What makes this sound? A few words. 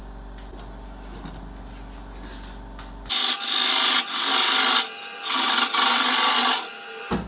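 handsaw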